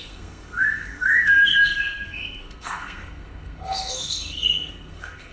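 A bird chirping and whistling: several short chirps, and a held whistled note about one and a half seconds in that is the loudest sound.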